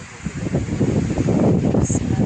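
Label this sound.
wind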